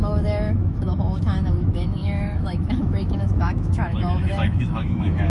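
Steady low rumble of a van's engine and road noise heard from inside the moving cabin.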